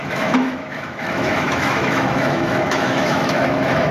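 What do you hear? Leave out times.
A bucket seaming machine running steadily as it spins a metal bucket and rolls the base onto its wall.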